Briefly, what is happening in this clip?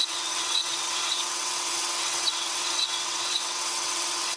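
Avid CNC router spindle running as a thin bit cuts into a wood sheet: a steady whine over a hiss of cutting, with a few faint ticks.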